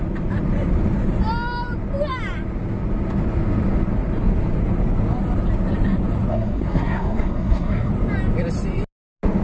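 Steady road and engine noise heard inside a car cruising at highway speed, with a brief voice about one and a half seconds in. The sound cuts out for a moment near the end.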